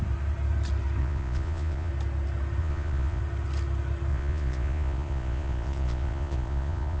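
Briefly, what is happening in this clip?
Off-road Jeep 4x4's engine running steadily with a heavy low drone.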